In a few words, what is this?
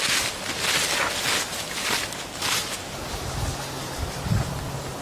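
footsteps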